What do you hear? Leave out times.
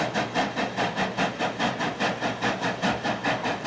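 Narrow-gauge coal-fired steam locomotive working upgrade with a train of coaches, its exhaust chuffing in a rapid, even rhythm.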